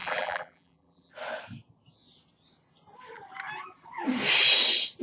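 A man breathing hard under a heavy barbell squat: a sharp exhale at the start and a smaller one about a second and a half later. Near the end comes the loudest sound, a long forceful blow of breath as he drives up out of a deep squat, followed by several quick short breaths.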